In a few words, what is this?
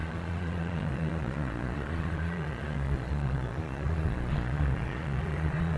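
diesel locomotive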